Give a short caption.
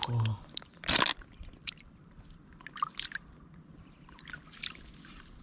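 Hands sloshing and squelching in the shallow water and mud of a flooded rice paddy, with scattered small splashes and drips.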